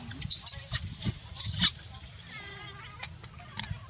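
Baby macaque screaming in distress: a run of shrill, rising-and-falling squeals in the first two seconds, then a shorter, thinner cry.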